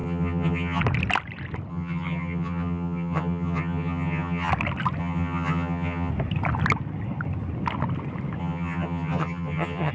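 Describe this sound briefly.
Sea water sloshing and splashing around a wader standing in it, with many small sharp splashes, over a steady low rumble of wind on the microphone.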